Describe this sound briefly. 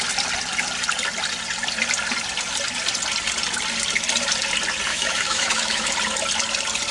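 Water pouring steadily from PVC pipe outlets and splashing into the tanks of an aquaponics system as it circulates, a continuous trickling and splashing.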